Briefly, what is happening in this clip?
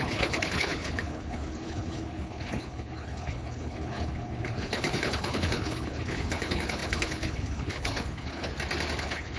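Komatsu hydraulic excavator engine running steadily, under dense, rapid clattering and knocking from demolition work.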